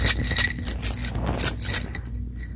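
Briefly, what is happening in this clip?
Wooden toothpicks clicking and rattling inside a clear container, in bursts of sharp clicks with short pauses between.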